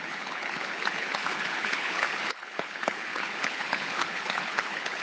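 Concert hall audience applauding: a dense, steady patter of many hands clapping, briefly dipping about two and a half seconds in.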